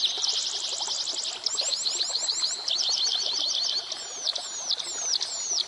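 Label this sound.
songbird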